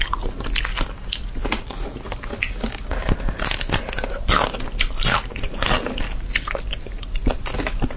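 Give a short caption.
Close-miked eating: cooked crayfish shells cracking and being pulled apart by hand, with chewing and crunching between many irregular sharp cracks.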